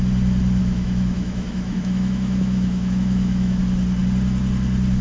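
Turbocharged GM 3800 V6 (L67) idling steadily, heard from inside the car's cabin. The engine is misfiring on cylinders three and six, which the owner puts down to bad plug wires.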